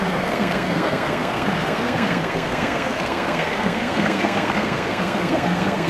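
Shallow rocky river running over stones in riffles: a steady, even babble of flowing water.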